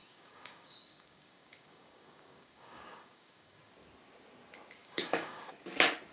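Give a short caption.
Protective plastic film being peeled off a small brass spinner blade by fingers: faint ticks and crinkles.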